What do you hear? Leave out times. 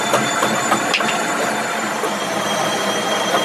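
Metal lathe turning a rough steel bar in a four-jaw chuck, with the tool cutting into the spinning bar.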